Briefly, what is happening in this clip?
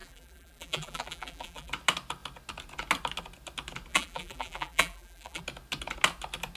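Typing on a KBDfans Tofu 65% aluminium-case mechanical keyboard with an aluminium plate, Krytox 205g0-lubed Zilents V2 62 g silent tactile switches and Cherry-profile PBT keycaps.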